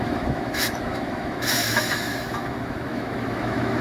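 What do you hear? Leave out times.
Nordco TRIPP tie machine running steadily at work on the track.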